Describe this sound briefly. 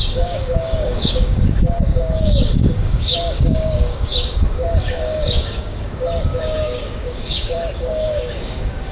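Garden birds calling.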